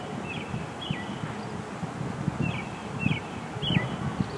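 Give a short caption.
A bird calling.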